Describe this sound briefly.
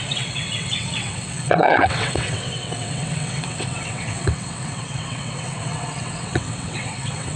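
Small birds chirping against a steady low outdoor background.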